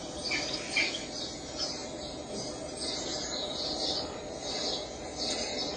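Repeated short high chirps and squeaks, several a second, playing through a television speaker from a video of mice made for cats.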